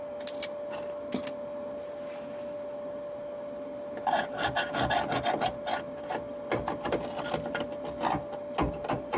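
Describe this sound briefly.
A thin metal hand tool scraping and picking at rusty sheet steel at a cut edge of an Opel Manta B's A-pillar.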